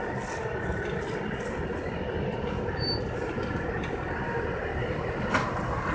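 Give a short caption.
John Deere compact tractor's engine running steadily as it drives slowly across brick paving.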